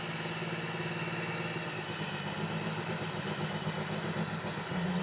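Western Star semi truck's turbocharged diesel engine held at high revs through a burnout, its rear drive tires spinning and smoking on the pavement. The engine note is steady, wavering slightly near the end.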